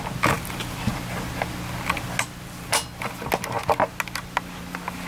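Camera handling noise: scattered clicks and light knocks as the camera is moved and gripped, over a faint steady low hum.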